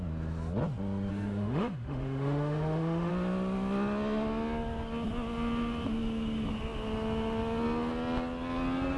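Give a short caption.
Yamaha MT-09 three-cylinder engine under way: a few quick rises and falls in revs.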